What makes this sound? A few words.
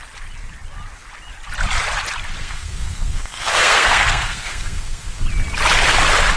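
waves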